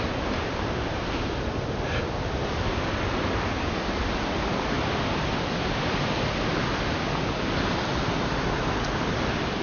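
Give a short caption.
Steady rushing noise of fast-flowing water, an even roar that does not change.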